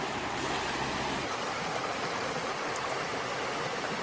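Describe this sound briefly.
Shallow rocky stream flowing, a steady rush of water over stones.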